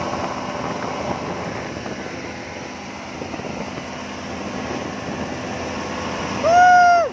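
Speedboat's outboard motor running at speed with the rush of the wake and wind. Near the end comes one loud pitched tone lasting about half a second, which rises briefly, holds, then drops away.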